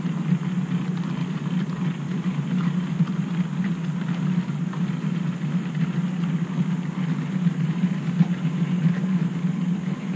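OO gauge model train of vans running past on the layout: a steady low hum of the locomotive's motor and wheels on the track, with faint clicks from the rails.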